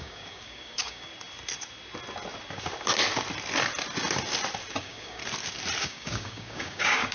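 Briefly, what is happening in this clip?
A cardboard box of Panini Select baseball cards being torn open by hand and its wrapped packs pulled out.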